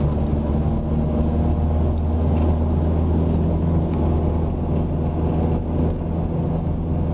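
Car engine running steadily while driving, heard from inside the cabin as a low, even drone with road noise.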